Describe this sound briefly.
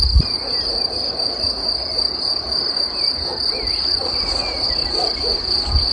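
Insects chirping in a steady, high, finely pulsing trill, with a few low rumbles underneath.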